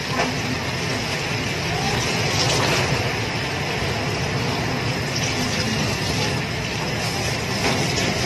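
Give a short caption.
Kitchen tap running steadily into a stainless steel sink, the water splashing over gloved hands as they squeeze and rinse an ink-soaked sponge pad.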